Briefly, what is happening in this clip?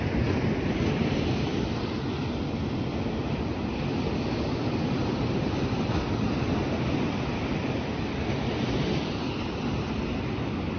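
Sea surf washing steadily on the beach, with wind on the microphone.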